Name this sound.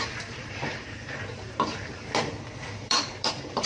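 spatula stirring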